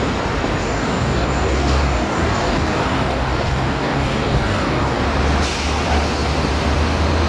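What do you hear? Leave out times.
Dense city street traffic noise: a steady roar of passing vehicles.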